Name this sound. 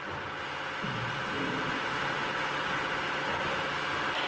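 cleaning machine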